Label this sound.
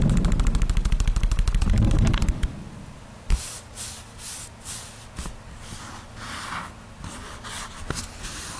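paper percussion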